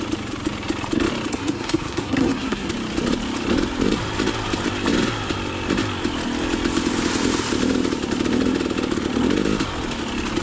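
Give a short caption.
An off-road motorcycle engine running steadily as the bike is ridden along a rough mountain trail, its note shifting with the throttle.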